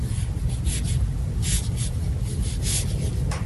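A large Chinese painting brush (a Big Full Moon brush) loaded with ink, dabbing and stroking on Pi rice paper: about ten short, soft swishes of bristles on paper, over a steady low room hum.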